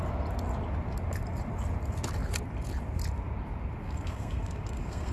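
A person chewing a bite of chicken nugget, with scattered small clicks of chewing, over a steady low rumble.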